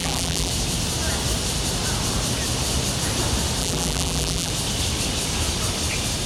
新龍公園, Da'an District, Taipei City - Cicadas and Birds sound
in the Park, Cicadas cry, Bird calls, Traffic Sound
Zoom H2n MS+XY